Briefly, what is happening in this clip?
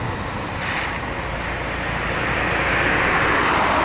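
Road traffic: cars and a city bus going by.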